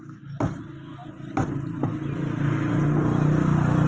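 Meat cleaver chopping beef on a wooden log block: two hard chops about a second apart, then a light tap. A motor vehicle's engine swells in level behind them and is loudest near the end, as if passing by.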